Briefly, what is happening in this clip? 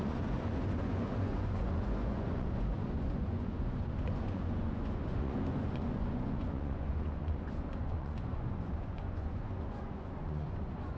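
Steady rumble of city road traffic.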